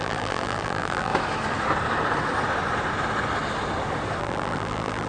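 Engine running steadily, a low hum over background noise, with two faint clicks about one and one and a half seconds in.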